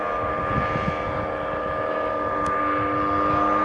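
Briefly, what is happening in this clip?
Radio-controlled Extra 260 aerobatic model plane's ZDZ 180 two-stroke petrol engine and propeller running steadily in flight.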